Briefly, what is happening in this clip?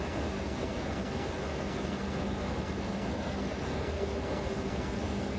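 Inside the cab of diesel passenger locomotive SDNX 2101 under way: the engine's steady drone mixed with train running noise.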